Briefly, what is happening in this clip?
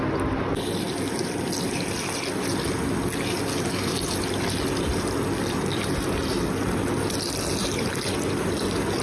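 Water sloshing and splashing as hands rinse bunches of mushrooms in a basin of water, with small drips and clicks throughout.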